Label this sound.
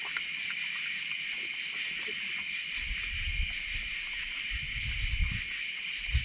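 insects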